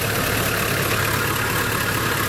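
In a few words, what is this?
diesel engine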